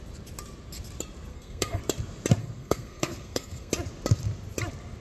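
Badminton rackets smacking a shuttlecock in a fast doubles rally. The sharp hits come more quickly from about two seconds in, and shoes squeak on the court mat between shots. The hits echo in a large hall.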